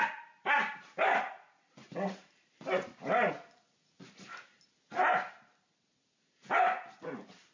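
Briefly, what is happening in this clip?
Siberian husky barking in short bursts.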